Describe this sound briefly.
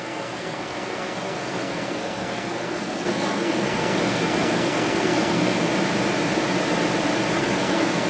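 AC TIG welding arc on thick aluminum, a steady electric buzz made of many even tones.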